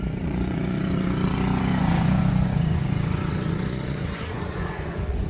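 A motor vehicle passing on the road, its engine hum swelling to its loudest about two seconds in and then fading away.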